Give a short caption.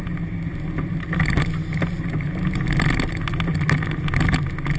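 Four-wheel-drive's engine heard from inside the cabin, running steadily with a low drone while driving a rough bush track. Frequent short knocks and rattles come from the vehicle jolting over the track.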